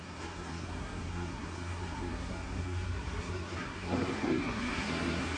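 A motor vehicle passing close by: a low engine rumble that swells to its loudest about four to five seconds in, then eases off.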